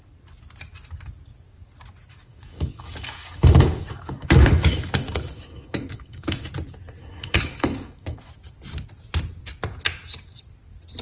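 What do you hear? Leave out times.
Hard plastic and metal parts of a HART cordless impact driver being handled, unscrewed and set down on a workbench during disassembly.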